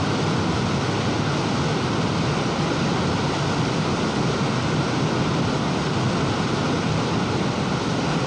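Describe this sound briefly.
Steady rushing of wind and water past a moving lake boat, with a low rumble underneath, unchanging throughout.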